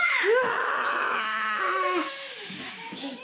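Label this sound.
child voice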